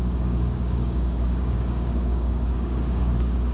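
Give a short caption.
Cessna 172's piston engine and propeller droning steadily, heard from inside the cabin on the descent to landing. The engine note shifts a few times.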